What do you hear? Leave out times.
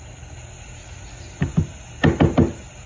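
Scattered knocks and clicks of tools and small objects being handled and set down on a wooden workbench, in a few short clusters.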